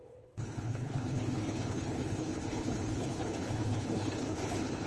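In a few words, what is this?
engine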